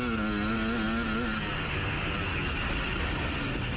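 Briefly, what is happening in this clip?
Several motocross bikes running on the track at once, their engines revving up and dropping back again and again as they accelerate and shift.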